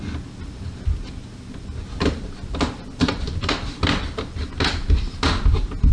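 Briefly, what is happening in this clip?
Sharp plastic clicks and taps as hands press along the edges of an Acer TravelMate P214 laptop's display bezel, seating it around a newly fitted screen. A dozen or so irregular clicks.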